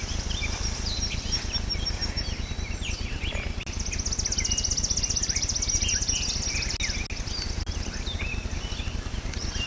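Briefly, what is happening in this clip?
Birds chirping and calling.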